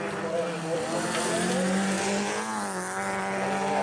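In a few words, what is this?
race car engine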